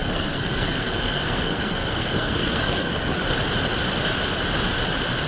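Car driving along a road: a steady rush of tyre and wind noise.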